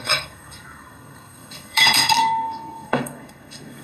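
Glassware clinking as a glass plate is lifted off a glass bowl and set down: a light knock, then a loud clink about two seconds in that rings for about a second, and a lighter knock after it.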